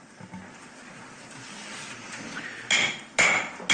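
Three raps of a wooden gavel on its sound block, about half a second apart near the end, each with a short ring: the gavel calling the meeting to order.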